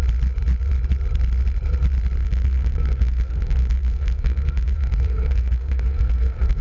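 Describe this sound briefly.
Wind and road rumble on the microphone of a handlebar-mounted camera on a moving road bike: a loud, steady low rumble.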